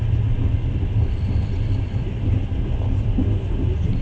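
Passenger train running at speed, heard from inside the carriage: a steady low rumble of the wheels and running gear.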